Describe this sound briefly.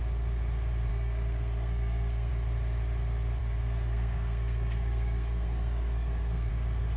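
Steady low mechanical hum.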